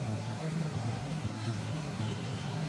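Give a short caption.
Deutz-Fahr 9340TTV tractor's 7.8-liter Deutz diesel engine working steadily under load as it pushes corn silage with a dozer blade, heard from inside the cab.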